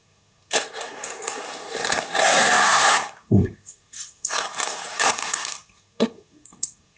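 Wooden cutting board scraping against the countertop as it is turned, with a knock just before three and a half seconds in, more scraping after it and two light clicks near the end.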